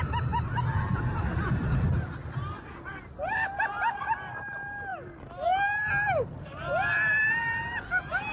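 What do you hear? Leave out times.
Several roller coaster riders screaming together in long, held, overlapping screams.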